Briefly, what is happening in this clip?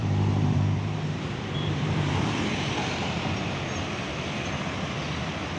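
Rosalia Indah executive-class coach's diesel engine droning as the bus drives past close by, over steady tyre and traffic noise.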